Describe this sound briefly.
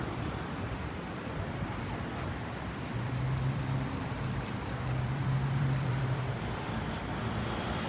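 City street traffic: motor vehicles passing, a steady road noise with a low engine hum that swells and fades several times.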